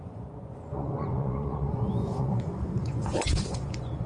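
A golf driver striking a ball off the tee: one sharp crack about three and a half seconds in, over a low steady background rumble.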